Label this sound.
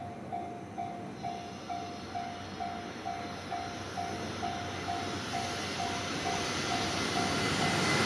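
train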